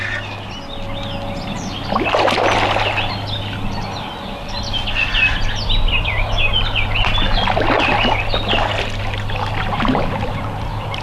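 Water splashing and sloshing at the pond's edge in several irregular strokes, with birds chirping throughout and a low steady hum underneath.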